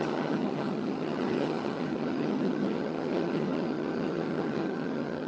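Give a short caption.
R62A New York City subway car running through a tunnel, heard from inside the car.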